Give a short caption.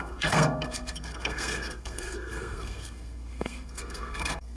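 Close rubbing and scraping from hands handling a faucet fitting as it is screwed on, with a few light clicks and knocks.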